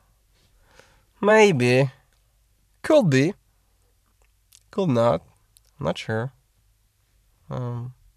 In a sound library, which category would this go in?
Speech > Solo speech